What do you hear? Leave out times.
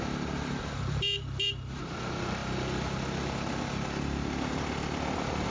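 Motorcycle engine running steadily on the move.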